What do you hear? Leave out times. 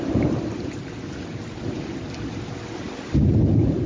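Tropical thunderstorm.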